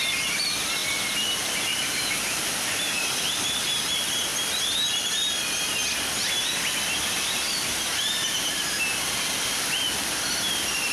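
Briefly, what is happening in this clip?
Steady rush of small waterfalls splashing over rockwork into a pond, with many short bird chirps and whistles over it.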